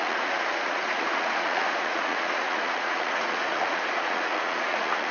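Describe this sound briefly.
A river rushing over shallow, boulder-strewn riffles: a steady, even rush of moving water.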